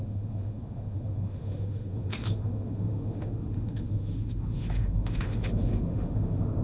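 Stiff oracle cards handled and laid down on a wooden table: soft slides and light taps, a couple of sharper clicks about two and a half seconds in, and a quick run of clicks around five to six seconds in, over a low steady hum.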